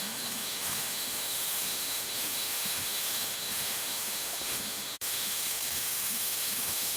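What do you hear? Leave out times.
Insects chirring steadily in a pulsing high tone.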